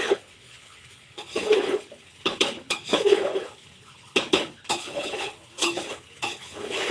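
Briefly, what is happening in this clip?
A cooking spoon stirring and tossing fried rice with scrambled egg in a large aluminium pot, with irregular scrapes and knocks of the spoon against the metal pot.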